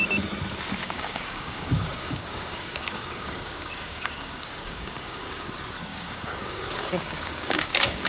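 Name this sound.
insect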